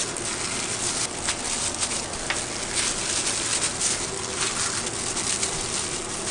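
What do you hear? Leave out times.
Steady kitchen background hiss, with a few soft handling sounds and sharp taps as kimbap fillings are laid on seaweed and rice and rolled by gloved hands on a plastic cutting board.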